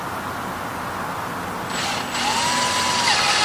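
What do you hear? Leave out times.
Cordless drill driving screws through a metal sign into a wooden fence.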